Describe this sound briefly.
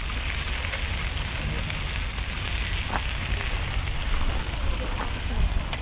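Sausages and rissoles sizzling on a barbecue hotplate: a steady hiss, with a few sharp clicks of metal tongs against the steel tray.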